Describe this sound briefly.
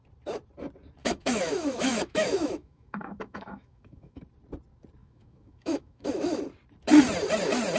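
Clicks, taps and scrapes of hard plastic gear parts and a metal drill bit being handled, with a run of quick clicks as the bit is fitted into a cordless drill's chuck.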